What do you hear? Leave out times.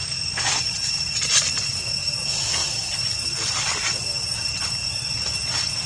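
Steady, high-pitched drone of an insect chorus.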